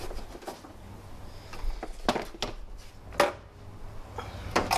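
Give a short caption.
Scattered sharp clicks and knocks of hand work on the engine.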